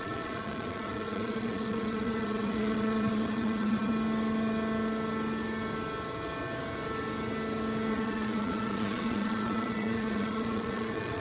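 Hydraulic scrap metal baler's power pack running: the electric motor and hydraulic pump hum steadily at one fixed pitch, dipping briefly a couple of times.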